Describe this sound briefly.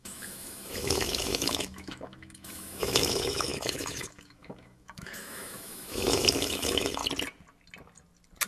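Someone drinking from a drinking fountain.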